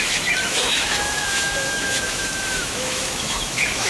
Boven-Suriname, Suriname - school children sing national anthem in the morning before class in Pokigron
school children sing national anthem in the morning before class in Pokigron